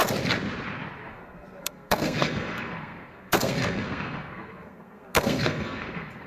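Rifle shots fired one at a time, five in all, about two seconds apart. Each sharp crack is followed by a long echo that dies away.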